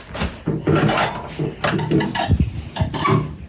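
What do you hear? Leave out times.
Handling noise from a tablet being carried and moved right at its microphone: scattered knocks and clicks with rubbing and rustling between them.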